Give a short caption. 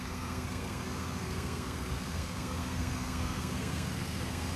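Washworld Razor Edge touchless car wash machine running: a steady hum from its pump motor under the hiss of water spraying onto the car.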